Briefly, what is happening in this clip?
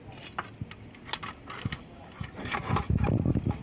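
Handling noise from a lamp's metal reflector being picked up and turned: scattered light clicks and a short rub.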